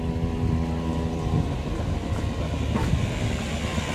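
Vehicle engine idling with a steady hum that fades out about one and a half seconds in, then a rising hiss of traffic near the end.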